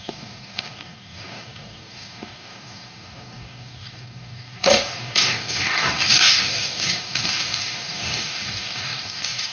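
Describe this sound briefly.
Insects buzzing and chirping steadily.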